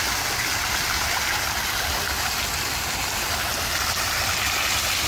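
Water fountain, a jet spraying up and falling back over a large bowl into its basin: a steady splashing hiss.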